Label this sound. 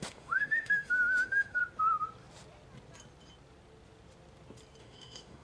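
whistling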